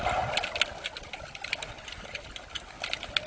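Underwater sound picked up by a submerged camera: a dense, irregular crackle of sharp clicks over a low rumble.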